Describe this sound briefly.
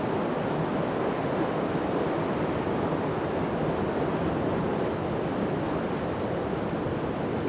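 Steady rush of fast-flowing river water running over a stone sill, an even, unbroken noise.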